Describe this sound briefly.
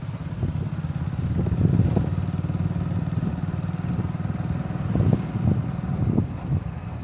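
Engine of a moving vehicle running steadily while riding along a street, with wind buffeting the microphone in irregular gusts.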